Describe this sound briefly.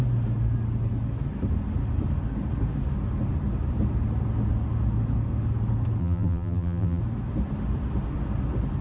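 Car engine drone and tyre road noise heard from inside the cabin while cruising at highway speed.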